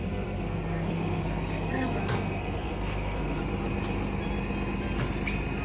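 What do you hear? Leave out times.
Transit bus engine idling at a stop, a steady hum.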